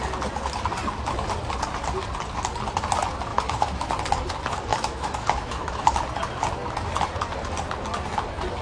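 Many horses' hooves clip-clopping irregularly on a paved street as a group of riders walks past close by, with voices of people around.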